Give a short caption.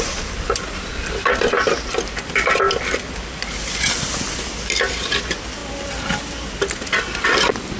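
Firewood being chopped and split pieces handled: sharp wooden knocks and clatter in irregular clusters.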